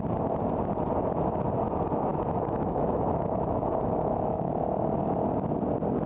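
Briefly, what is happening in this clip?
A car driving along a road: steady engine and tyre noise.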